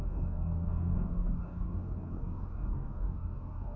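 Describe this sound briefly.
Car cabin noise while driving: a steady low engine hum and tyre rumble, heard through a dashcam's microphone.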